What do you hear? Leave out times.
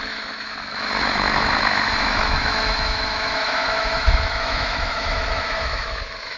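60-class radio-controlled helicopter running.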